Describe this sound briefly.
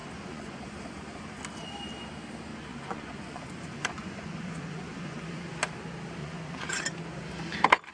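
Scattered small metal clicks and taps as a new car battery's terminal and hold-down clamp are handled and fitted into place, over a steady low background hum.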